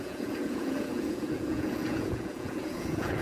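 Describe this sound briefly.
Side-loading recycling truck emptying a wheelie bin with its mechanical arm.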